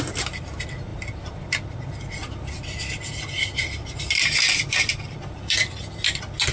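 Hard plastic model-kit parts clicking and rubbing together as a fuselage section is pushed into place and test-fitted. There are scattered light clicks, a louder flurry of scraping clicks about halfway through and a few sharp clicks near the end.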